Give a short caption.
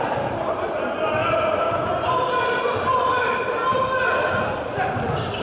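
Basketball game in a large gym: a ball dribbled on the hardwood court with short knocks, under the steady chatter of spectators.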